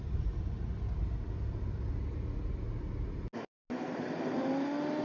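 Car cabin noise on a rough mountain road: a steady low rumble of engine and tyres. Nearly three and a half seconds in, it cuts out to a brief silence, then resumes with less rumble and a whine that slowly rises and falls.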